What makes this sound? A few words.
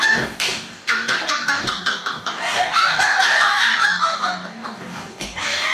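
laughter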